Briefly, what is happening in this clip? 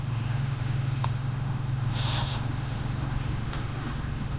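Insects, crickets or cicadas, trilling steadily on one high note, with a few short clicks.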